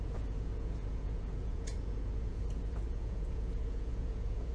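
Steady low drone of the trawler yacht's inboard diesel engine running under way, with a few faint ticks about two and three seconds in.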